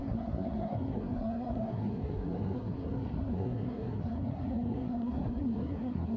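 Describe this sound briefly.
Shanghai Maglev train heard from inside the cabin.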